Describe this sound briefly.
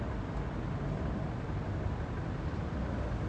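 Road traffic.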